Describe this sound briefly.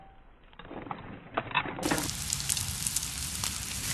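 A few clicks and knocks of a knife and shellfish in a metal pot.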